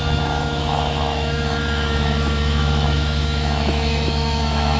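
Steady drone of a model airplane engine, holding one pitch, over a low rumble.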